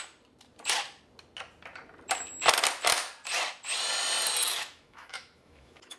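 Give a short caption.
Cordless power tool tightening the nut that holds the camshaft sprocket and washer on a Porsche 911 engine: several short clicks and brief trigger bursts.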